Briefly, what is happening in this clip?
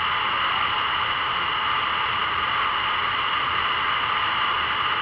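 Motorcycle cruising at steady highway speed, heard through a bike-mounted camera: an even rush of wind and road noise with a high, steady ringing tone in it.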